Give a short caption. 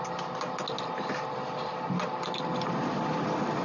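Metal spoon clinking and tapping against a glass cherry jar and a metal Bundt pan as maraschino cherries are spooned out one by one: scattered light clicks and clinks, over a faint steady hum.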